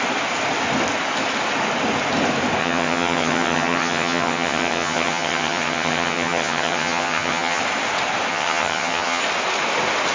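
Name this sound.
rain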